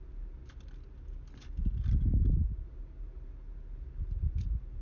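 Plastic pens being handled and gathered up, with scattered light clicks and rattles. A low bump about two seconds in, as a hand brushes the camera or the tabletop, is the loudest part.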